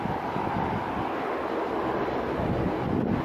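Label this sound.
jet airliner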